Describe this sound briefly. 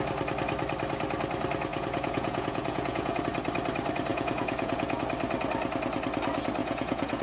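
Vintage Track Marshall crawler tractor's engine running steadily as it pulls a plough through stubble, with a rapid, even exhaust beat.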